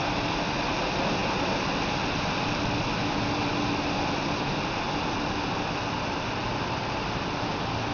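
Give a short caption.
Brush-roller washing machine running, with water spraying from its spray bar onto the turning brush rollers: a steady rushing hiss over a faint machine hum.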